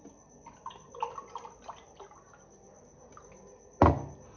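Orange juice poured from a carton into a glass, with small splashes and glugs. A single sharp knock about three and a half seconds in is the loudest sound.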